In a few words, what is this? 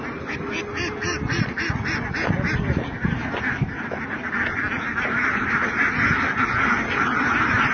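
duck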